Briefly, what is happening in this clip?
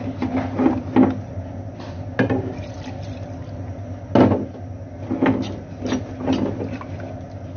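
Wire whisk clinking and scraping against a metal pan, with irregular clicks and a few sharper knocks, as milk is whisked into a butter-and-flour roux to make a white sauce.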